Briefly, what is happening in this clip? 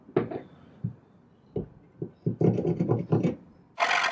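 Handsaw cutting through a small clamped block of wood.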